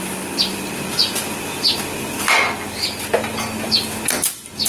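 Pneumatic staple gun firing double-leg staples through carpet into a wooden trailer bunk: one sharp shot about halfway in, then two quick shots near the end.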